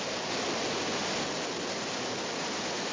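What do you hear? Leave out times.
A river in flood running fast, its water churning through broken white water with a loud, steady rush.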